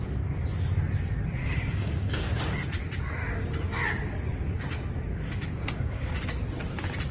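Pet parakeets giving a few short, harsh squawks, the clearest about one and a half and three and a half seconds in, over a steady low rumble.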